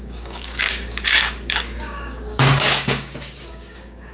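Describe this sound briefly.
Metal spoon scraping roasted beef marrow out of the bone into a stone molcajete: an irregular run of sharp knocks and scrapes of metal on bone and stone.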